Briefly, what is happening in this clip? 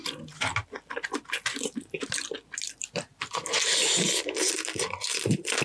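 Close-miked eating of boiled crab: wet squishing and crunching as the shell and meat are picked apart.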